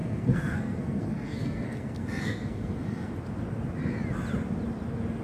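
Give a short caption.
Crows cawing.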